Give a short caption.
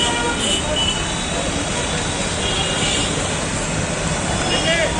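Busy road traffic with vehicle horns honking again and again, over the chatter and shouts of a crowd.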